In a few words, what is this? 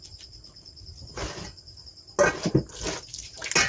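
water tap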